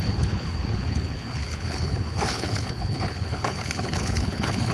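Pickup truck on the move, heard from its open bed: a steady low rumble of engine and tyres with wind buffeting the microphone, a thin steady high whine and a few light rattles.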